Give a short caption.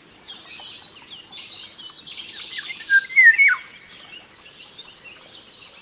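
Oriole singing.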